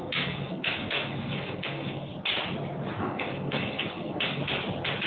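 Chalk tapping and scratching on a blackboard as a line of words is written by hand: a quick, irregular run of sharp taps, two or three a second, each with a short scratchy tail, over a low steady hum.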